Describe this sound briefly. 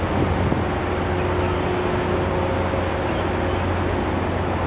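Steady low drone and hum of the 400-metre container ship HMM Stockholm passing close by under way, mixed with wind noise on the microphone.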